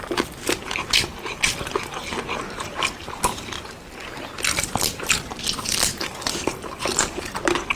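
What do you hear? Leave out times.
Close-up crunching and chewing of crispy deep-fried pork eaten by hand, a run of sharp crackly bites with wet chewing between them.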